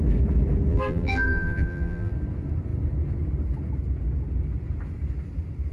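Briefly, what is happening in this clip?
Car driving along a country road, heard from inside.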